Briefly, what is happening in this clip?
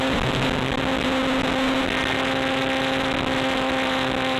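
Model airplane's motor and propeller heard from a camera on board: a loud, steady drone holding one pitch, over a heavy rush of wind noise.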